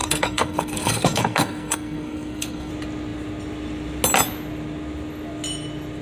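Metal tools and parts clinking and rattling, with a quick run of about ten sharp clinks over the first two seconds and another short cluster about four seconds in.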